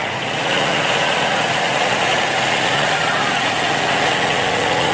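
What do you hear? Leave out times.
1990 Chevy Silverado pickup engine running on a chassis dynamometer, its pitch climbing under load and falling back several times.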